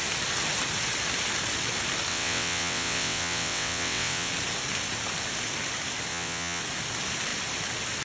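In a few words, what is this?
hail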